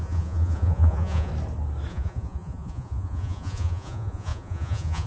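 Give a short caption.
Footsteps walking slowly along a pickup truck, a few irregular scuffs and clicks over a steady low hum.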